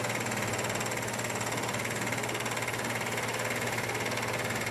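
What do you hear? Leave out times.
Diesel engine of a Liebherr R 964B crawler excavator running steadily as it digs and loads a tipper truck, a constant engine drone with no let-up.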